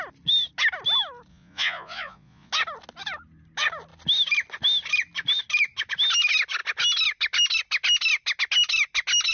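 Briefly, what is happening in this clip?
Grey francolins calling.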